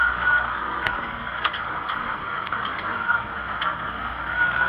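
Tractor engine running steadily at road speed, heard from on board the tractor, with a few sharp ticks and rattles scattered through it.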